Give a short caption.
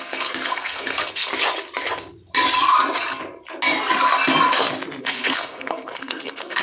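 A metal khunti (flat spatula) scraping and clinking against a metal kadai as it stirs tomato paste into frying masala. The strokes are irregular.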